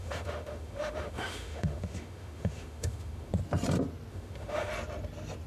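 Hand unscrewing a loosened compression nut from a chrome shut-off valve under a sink: light metallic scraping and rubbing, with a few small knocks, loudest about three and a half seconds in.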